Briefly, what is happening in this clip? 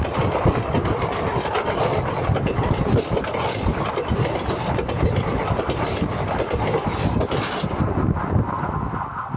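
A passenger train, a WDP-4 diesel locomotive and its coaches, rolling directly over a camera set between the rails.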